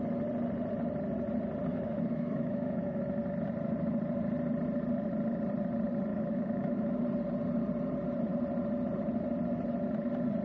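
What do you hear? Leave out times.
Motorcycle engine running steadily while being ridden, its note holding an even pitch.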